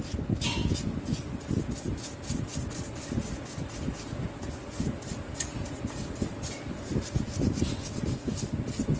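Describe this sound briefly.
Bristles of a paintbrush scrubbing the plastic housing of a cordless drill in quick, irregular strokes, over a faint steady hum.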